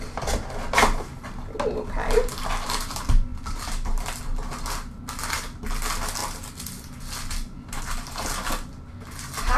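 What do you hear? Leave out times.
A sealed trading-card hobby box being opened and unpacked by hand: plastic wrap and foil pack wrappers crinkling and tearing, cardboard rustling, with irregular light clicks and taps as packs are handled. The crinkling comes in bursts.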